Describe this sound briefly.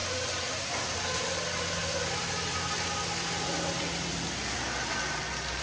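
WashBot Transformer 3XM in-bay automatic car wash machinery running: a steady motor hum under an even hiss of air and water.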